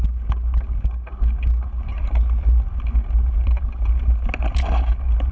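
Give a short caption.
Mountain bike riding over a rough dirt singletrack: a constant low wind rumble on the camera's microphone, with tyre noise on dirt and frequent small clicks and rattles from the bike over bumps.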